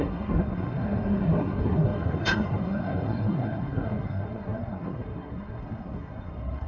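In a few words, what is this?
tram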